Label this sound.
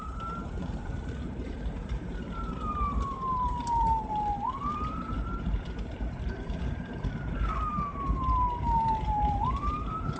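siren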